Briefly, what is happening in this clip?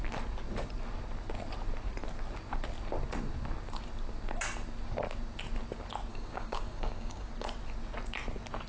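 Close-miked biting and chewing of soft, cream-filled matcha bread with red bean paste: irregular wet mouth clicks and smacks throughout.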